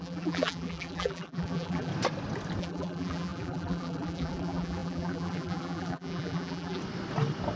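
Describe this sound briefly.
Water lapping and trickling against a boat's hull with a faint low steady hum, scattered small knocks and clicks, and a few abrupt cuts in the sound.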